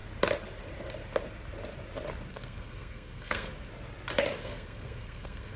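Old English sheepdog puppy pawing and chasing a battery-powered rolling ball toy over a rug and hardwood floor: scattered taps and clicks with a few louder knocks as the ball and paws bump.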